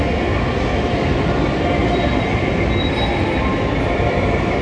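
Steady low rumble of a large indoor shopping-centre atrium's background noise, even throughout with no distinct events.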